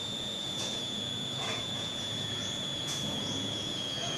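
Steady high-pitched insect drone, with a few faint short clicks over it.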